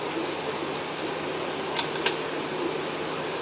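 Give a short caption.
Small sharp metal clicks from a steel pick scraping and catching in the brass inlet fitting of an air hose reel while the O-rings are picked out.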